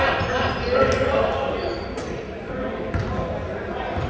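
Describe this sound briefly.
Basketball gym sound: voices talking in a large echoing hall, a basketball bouncing on the court floor a few times, and short high squeaks of sneakers on the hardwood.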